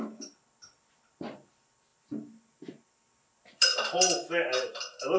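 Iron weight plates clinking and knocking a few times, short separate clanks, as they are handled and stacked on a load-test rig.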